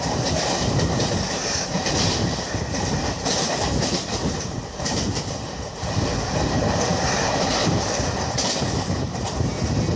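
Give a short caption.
An Indian Railways passenger coach running along the track: a steady rumble of its wheels on the rails, broken by frequent irregular clacks over the rail joints.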